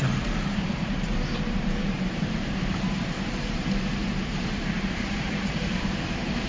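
Steady low hum and hiss inside a parked car's cabin, like the ventilation blower fan running, with no distinct events.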